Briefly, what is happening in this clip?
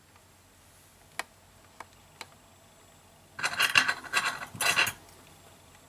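Close handling noise of fingers pressing a power button and its small flex board onto a smartphone's frame: a few faint separate ticks.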